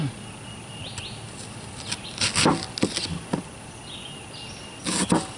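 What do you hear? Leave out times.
Knife cutting an onion on a plastic cutting board: a scattering of sharp knocks as the blade goes through and strikes the board.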